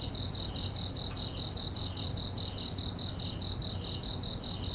埔里鎮桃米里水上巷3-3, Taiwan - Insects sounds
Insects sounds
Zoom H2n Spatial audio